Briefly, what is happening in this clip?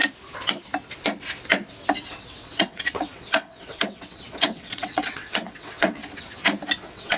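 Meat cleaver chopping pork ribs into chunks on a thick wooden chopping block.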